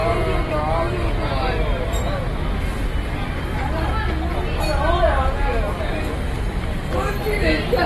No., Section, Míngdēng Rd, New Taipei City - Drinking
13 November 2012, 18:02